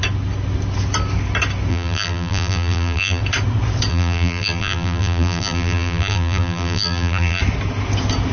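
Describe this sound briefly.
Steel combination wrench clinking against a nut on a truck air-brake chamber's push rod as the nut is worked loose, many sharp metallic clicks at irregular intervals. A steady low hum runs underneath.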